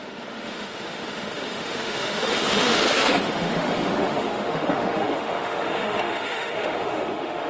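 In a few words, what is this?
steam train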